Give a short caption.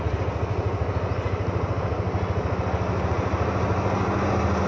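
Heavy truck's diesel engine running at low speed over a rough road, with rattling.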